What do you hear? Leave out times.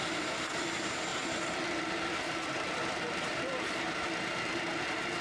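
Fire engines running steadily with a constant mechanical hum, with indistinct voices in the background.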